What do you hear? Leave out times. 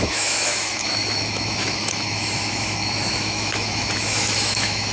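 Crickets chirping steadily at a high, even pitch, over a low steady hum, with a few scattered clicks and scuffs.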